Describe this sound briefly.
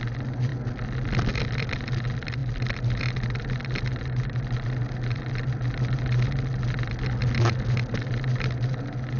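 Wind buffeting a bicycle-mounted action camera's microphone at riding speed, a steady low rumble and hiss with scattered knocks from bumps in the road.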